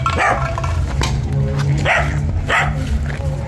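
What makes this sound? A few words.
dog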